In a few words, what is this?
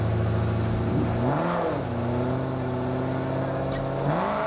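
car engine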